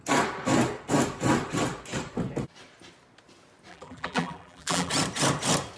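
Cordless impact wrench run in short repeated bursts, spinning the hitch's mounting bolts up snug but not torqued.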